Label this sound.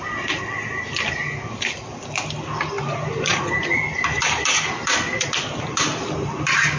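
spoon on plate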